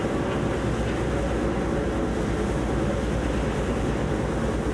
Tech Note : Ambeo Smart Headset binaural → iPhone, listen with headphones.